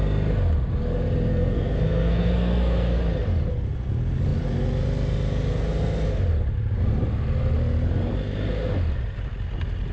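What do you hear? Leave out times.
BMW F800GS parallel-twin motorcycle engine under way on a dirt track, its revs rising and dropping a few times over a low rumble.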